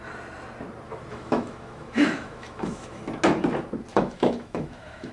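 Knocks and clicks from a bathroom door and light switch being handled, with footsteps, in a small tiled room: a run of short separate knocks. A sudden loud burst of sound comes just before the end.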